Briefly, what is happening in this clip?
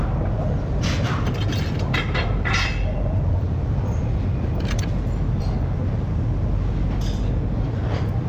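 Sharp metal clicks and knocks from work on a car's lower ball joint as its stud is fitted into the steering knuckle, over a steady low workshop rumble.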